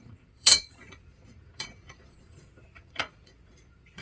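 An Allen key clinking against the bolts and metal track of a truck-bed rack rail as each bolt is checked: four sharp metal clinks about a second apart, the second one loudest.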